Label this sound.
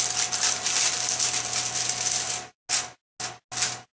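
plastic film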